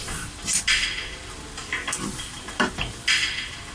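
A few faint, sharp clicks spread over a few seconds, over a low hiss.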